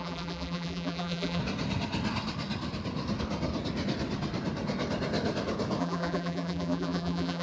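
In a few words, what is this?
steam locomotive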